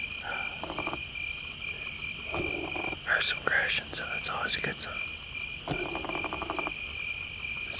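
Outdoor evening chorus of frogs and insects: a steady high-pitched drone throughout, broken by short pulsed croaking trills near the start and a longer one of about a second near the end. A few short sharp clicks come in the middle.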